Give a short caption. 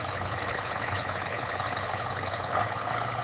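Scania V8 diesel engine of a hot-rod pickup running steadily at idle through its open exhaust stack.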